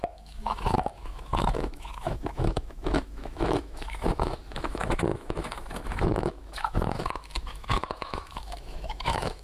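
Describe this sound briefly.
Close-miked biting and chewing of hard freezer frost: dense, crisp crunching with many crunches per bite.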